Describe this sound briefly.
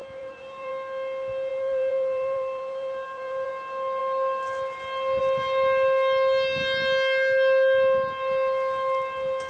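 Outdoor civil defense siren sounding a steady, unwavering tone.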